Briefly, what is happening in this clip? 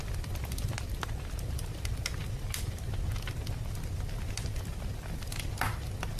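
Wood fire crackling in a fireplace: a steady low rumble of flames with scattered sharp pops.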